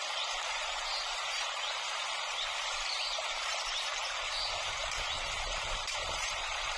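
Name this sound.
outdoor ambience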